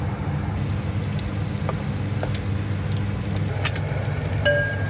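Kimchi fried rice being stirred and scraped in a wok with a metal spoon: a steady rustling noise with a few sharp clicks of the spoon on the pan, over a steady low hum. It cuts off suddenly near the end.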